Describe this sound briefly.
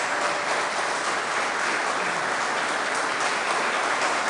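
A congregation applauding.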